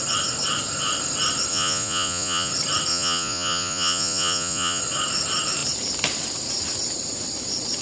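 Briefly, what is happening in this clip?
Forest insects chirping.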